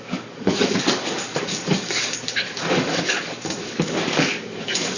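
A dog's huffing breaths and small vocal sounds during rough play with a cat, among irregular scuffling noises.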